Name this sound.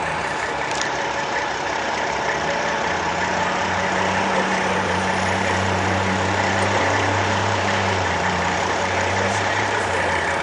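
heavy engine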